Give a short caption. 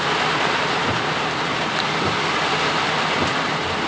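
Heavy rain falling on a car's roof and windshield, heard from inside the car: a steady, even hiss.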